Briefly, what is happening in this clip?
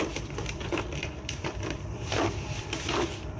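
Scattered sharp clicks and crinkles from scissors cutting and hands working a stiff clear-plastic blister pack on a cardboard toy card.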